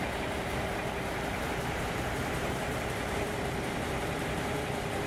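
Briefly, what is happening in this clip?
Heavy diesel engines of Kenworth prime movers idling and running at low speed as the trucks roll slowly past. It is a steady engine drone with a steady whine over it.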